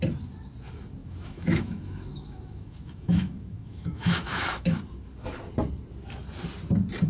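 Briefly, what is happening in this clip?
Steel spanner clicking, scraping and knocking against the nut and ball-joint stud of a rear anti-roll bar drop link as it is fitted and tightened by hand.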